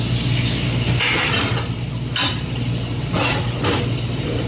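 A small pot scraping on a stainless steel counter as it is handled and turned: several short scrapes, a little over a second in and again past two and three seconds, then a thump at the end, over a steady low hum.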